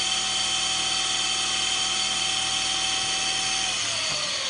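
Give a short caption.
Hercus PC200 CNC lathe spindle running steadily with a high motor whine while an aluminium ball knob is polished by hand in manual mode.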